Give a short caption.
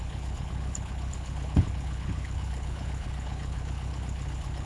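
A steady, unchanging low mechanical hum, like a motor running.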